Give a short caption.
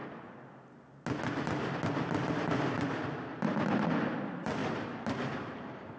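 Aerial fireworks display: a rapid series of shell bursts, sharp bangs coming in quick clusters, each trailing off in a long rolling echo.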